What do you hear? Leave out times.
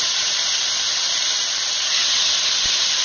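Marinated chicken pieces sizzling in hot oil in a non-stick pan: a steady loud hiss with a few small pops, as fresh pieces are laid into the oil.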